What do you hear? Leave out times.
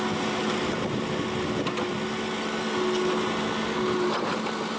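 Toro Groundmaster 4100D mower's Kubota four-cylinder engine running steadily.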